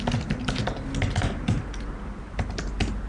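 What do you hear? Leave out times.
Computer keyboard typing.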